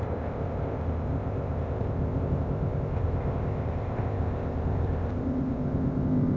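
BMW R1200GS boxer-twin engine running at a steady road speed, with wind and road noise over it. The engine note changes abruptly a little over five seconds in.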